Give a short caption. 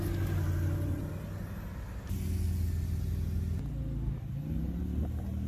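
Sports car engines revving and accelerating in street traffic: deep engine notes that rise and fall in pitch several times.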